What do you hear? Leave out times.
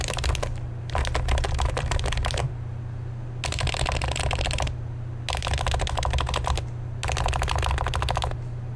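Norbatouch Topre keyboard, fitted with silencing rings, lubed and capped with MT3 keycaps, being typed on fast in eight short runs of keystrokes.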